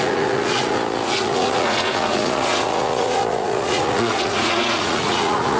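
ALZRC Devil 380 Fast electric RC helicopter in flight: a steady whine from its motor and main rotor made of several pitches at once, rising and falling slightly as it manoeuvres. Recurring whooshes run through it.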